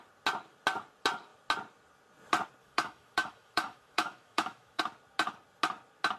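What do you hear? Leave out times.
Forging hammer striking hot knife steel on a homemade anvil.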